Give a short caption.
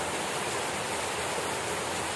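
Heavy rain falling steadily, a dense even hiss.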